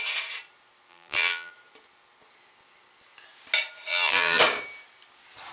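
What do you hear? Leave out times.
Scattered clinks, taps and knocks of a utensil and mixing container as leftover soap batter is scraped out.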